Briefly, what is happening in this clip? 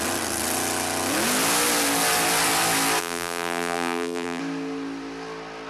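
Drag racing car's engine revving up as the car launches down the drag strip.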